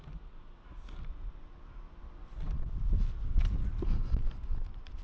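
Wind buffeting the camera microphone, a low rumble that gets much louder about two seconds in, with a few faint clicks.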